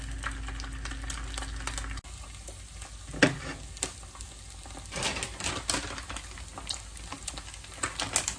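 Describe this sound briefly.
An egg frying in a nonstick pan.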